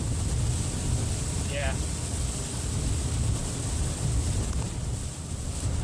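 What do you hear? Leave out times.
Car running along a wet road, heard inside the cabin: a steady engine and tyre rumble with the hiss of tyres on wet pavement.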